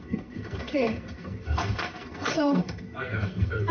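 A few short, indistinct vocal sounds over low room noise, with a small click at the very start.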